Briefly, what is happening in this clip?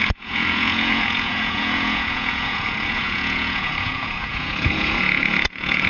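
Dirt bike engine running steadily as it rides up a rough dirt trail.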